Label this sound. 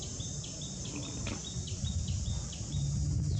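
insects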